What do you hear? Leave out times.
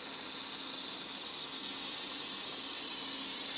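A PP-R plastic pipe extrusion line running: the steady, high-pitched hiss and whine of its motors, fans and pumps, with a faint low hum underneath.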